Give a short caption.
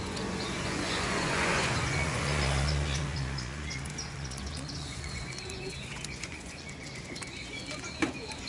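Roadside ambience.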